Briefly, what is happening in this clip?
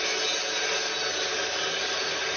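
Sawmill machinery sawing timber.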